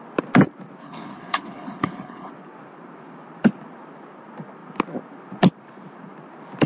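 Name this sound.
computer keyboard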